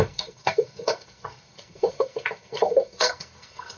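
Wooden spoon stirring thick cake batter in a stainless steel bowl: irregular knocks and scrapes against the bowl, two or three a second, with one sharper knock near the end.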